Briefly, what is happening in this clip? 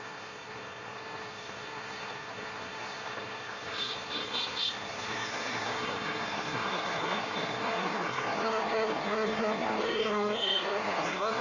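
Road traffic passing on a wet expressway: cars and trucks go by with a steady hiss of tyres on the wet surface and the hum of their engines.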